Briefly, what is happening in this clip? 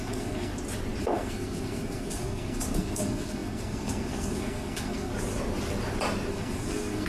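Wooden spoon stirring a crumb-and-toffee mixture in a stainless steel mixing bowl, with a handful of sharp knocks as the spoon hits the side of the bowl.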